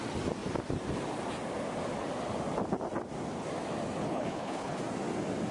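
Ocean surf breaking and washing up a sandy beach, a steady rush, with wind buffeting the microphone.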